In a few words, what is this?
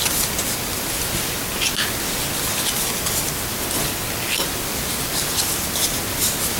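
playing cards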